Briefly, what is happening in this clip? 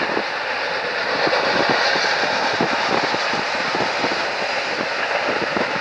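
Union Pacific double-stack intermodal freight train rolling steadily past: a continuous rumble and rattle of the well cars on the rails, with runs of wheel clicks over the rail joints.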